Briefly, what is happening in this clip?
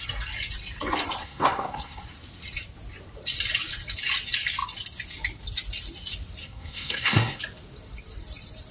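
Water from a garden hose splashing and dripping onto rags and a carpet as they are rinsed: irregular spatters.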